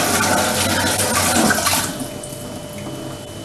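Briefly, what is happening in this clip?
Kitchen tap running as hands are washed under it.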